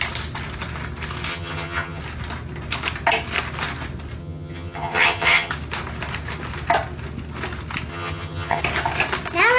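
Oreo cookies being handled out of their plastic package tray and dropped into a food processor's plastic bowl: scattered light clicks and brief crinkles of the wrapper.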